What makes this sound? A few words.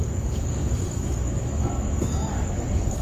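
plastic bag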